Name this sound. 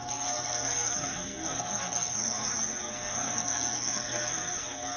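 hair clippers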